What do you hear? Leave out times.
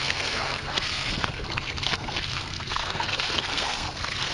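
Bow wave of a sailboat under way.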